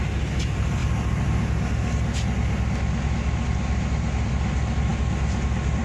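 Steady low rumble of a railway carriage heard from inside the saloon car, with a faint steady hum and a few light clicks.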